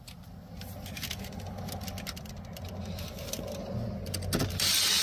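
A cordless drill runs up loudly near the end, driving a screw into a sheet-metal cabinet panel. Before it, only a low steady hum.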